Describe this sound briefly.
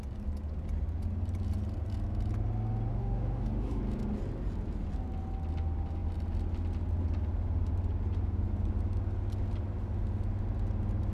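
A road vehicle's engine running steadily with a deep drone.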